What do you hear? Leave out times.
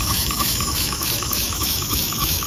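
Trigger spray bottle squirting glass cleaner onto a car window in repeated pumps, over steady chirping of insects.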